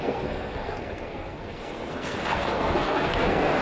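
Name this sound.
waves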